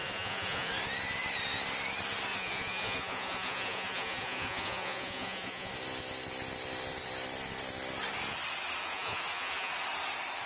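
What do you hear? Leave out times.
Bosch rotary hammer drill running steadily as its masonry bit hammers into a concrete pillar, with a high whine that wavers in pitch. Late on.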